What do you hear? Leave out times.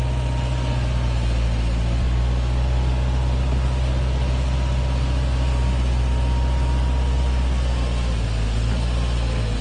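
The diesel engines of a Bobcat 442 compact excavator and a Bobcat 743 skid steer running steadily while backfilling soil, a continuous low drone.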